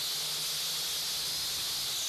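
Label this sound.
drone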